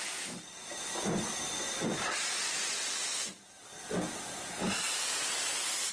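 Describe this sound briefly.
Steam locomotive pulling away with a passenger train, its exhaust chuffing over a steady hiss of steam.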